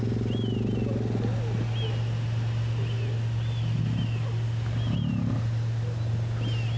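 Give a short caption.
Sea lions growling.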